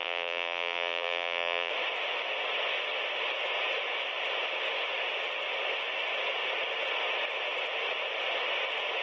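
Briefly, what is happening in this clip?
CB radio tuned to channel 19 (27.185 MHz) putting out steady receiver static, with no voices on the channel.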